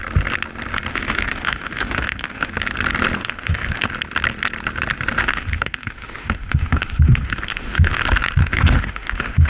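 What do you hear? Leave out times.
Dirt bike running as it rides a rutted mud trail, with many knocks and rattles from the bike jolting over the rough ground.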